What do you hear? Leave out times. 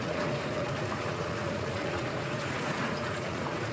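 Chicken deep-frying in hot oil: a steady sizzling hiss, with a faint steady hum underneath.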